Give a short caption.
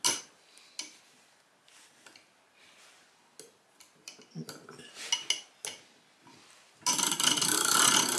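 Homemade plywood clock mainspring winder being worked by its crank handle: two stretches of steady mechanical rattling from the turning threaded-rod mechanism.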